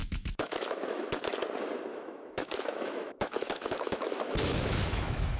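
Rapid, dense gunfire: many sharp cracks in quick clusters over a continuous crackle, with a deeper rumble joining about two-thirds of the way through.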